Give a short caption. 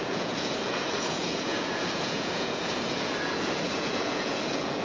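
Conrail freight train's cars rolling past at speed, with a steady rumble and the clack of wheels on the rail joints.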